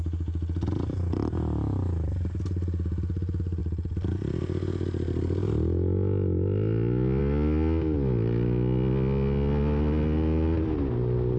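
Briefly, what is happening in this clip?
Lexmoto Viper 125 motorcycle's 125 cc single-cylinder engine idling.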